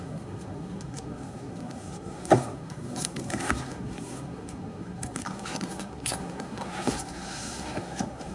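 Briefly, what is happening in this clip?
Cardboard shipping box and a MacBook Air's white retail box being handled and opened: irregular scraping, rustling and tapping of cardboard.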